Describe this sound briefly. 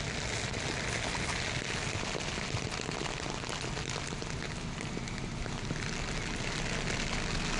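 Steady rain falling, an even hiss throughout.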